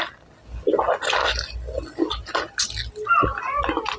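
Close-up chewing of juicy fresh fruit: irregular wet smacks, squishes and small crunches of the mouth working on the fruit.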